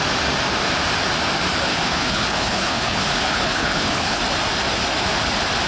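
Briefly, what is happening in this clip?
Large plaza fountain's many water jets splashing down into the basin and spilling over its rim: a steady, even rush of water.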